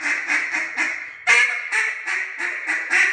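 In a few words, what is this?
duck call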